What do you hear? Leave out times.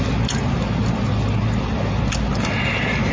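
Steady low hum of a car running, heard inside its cabin, with scattered sharp clicks and taps of a plastic fork against a plastic dessert cup as someone eats.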